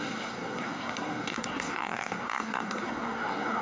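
A printed paper cut-out rustling and crinkling in a few short bursts as it is handled, the loudest burst about two seconds in, over a faint steady hum.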